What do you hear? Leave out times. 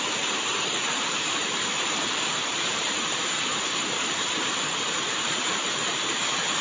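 A small waterfall pouring down a narrow rock chute and the shallow stream below rushing over stones.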